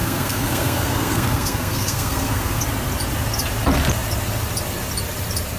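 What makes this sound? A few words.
truck engine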